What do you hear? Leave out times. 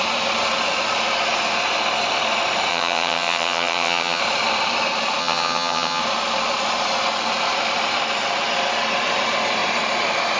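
Electric water pump of a radio-controlled model fire truck running steadily, with the hiss of water jets spraying from its two roof monitors.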